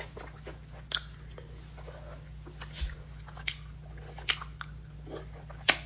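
A person chewing wax candy close to the microphone: wet chewing with a handful of sharp mouth clicks and smacks, the loudest near the end.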